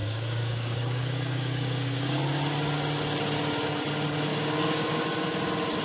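2004 Donzi 22 Classic powerboat's engine running under way, a low hum that rises a little in pitch over the first couple of seconds and then holds steady, over a steady hiss.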